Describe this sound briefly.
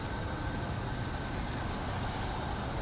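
Steady road traffic at a city junction: cars and a motor scooter running and passing in a continuous rumble.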